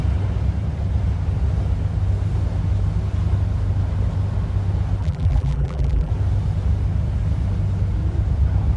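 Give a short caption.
A boat's engine running with a steady low drone, under the rush of water and wind.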